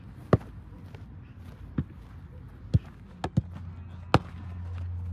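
Footballs being kicked and caught in a goalkeeper drill: about seven sharp thuds at irregular intervals. A low steady hum comes in a little past halfway.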